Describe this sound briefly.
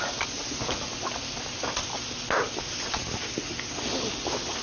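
Beef sizzling faintly on a small tabletop charcoal grill, with utensils clicking against dishes again and again.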